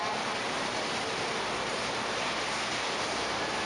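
Steady rushing and splashing of water into a plastic tub as a chicken is bathed.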